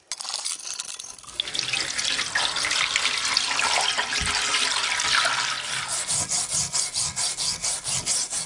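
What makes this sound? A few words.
rust scraping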